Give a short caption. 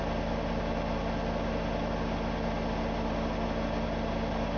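Hotpoint WM63 washing machine on its spin.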